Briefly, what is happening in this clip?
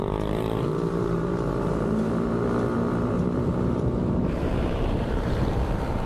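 Yamaha motorcycle engine running on the move.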